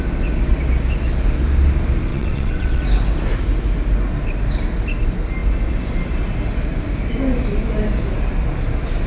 Fuxinggang Station, Beitou District - station platform
In the MRT station platform, Waiting for the train
Binaural recordings, ( Proposal to turn up the volume )
Sony PCM D50+ Soundman OKM II